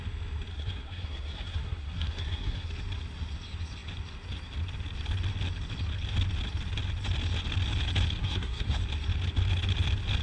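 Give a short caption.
Harley-Davidson Road Glide's V-twin engine running steadily while cruising, with wind rushing across the microphone.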